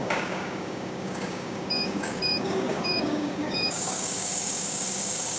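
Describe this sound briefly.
Laser cutting machine's control panel giving four short beeps over a steady machine hum.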